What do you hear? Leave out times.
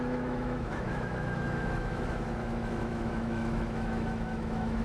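V8 engine of a historic touring race car running under load, heard from inside the cabin.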